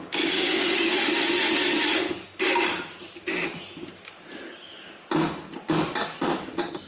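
Cordless drill running steadily for about two seconds as it drives a Phillips screw through a small metal bracket into a steel workbench hutch. A scatter of short sharp clicks and knocks follows as parts are handled.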